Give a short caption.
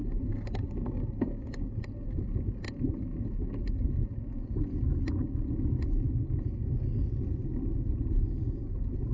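Steady low rumble of riding on a bicycle, with frequent scattered rattles and clicks from the bike.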